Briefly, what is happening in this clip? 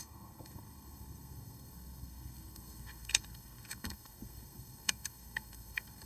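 Irregular light metallic clicks and taps of a screwdriver and small parts being handled on a car alternator's voltage regulator and brush holder.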